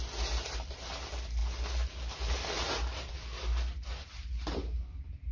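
Rustling of a bottle's cloth wrapping being pulled off, dying down after about five seconds with a few light knocks.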